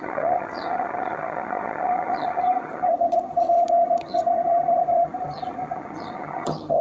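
Shortwave receiver audio played through a Daiwa AF-606K all-mode audio filter: a Morse code signal keyed on and off as a tone over band hiss. About two and a half seconds in, the hiss narrows as the filter cuts the upper tones. Near the end, after a click, the filter narrows further and the tone comes through louder.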